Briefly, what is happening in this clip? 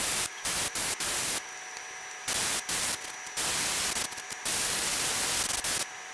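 Airbrush spraying paint.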